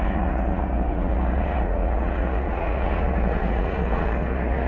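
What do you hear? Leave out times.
Helicopter flying overhead: a steady drone of engine and rotor.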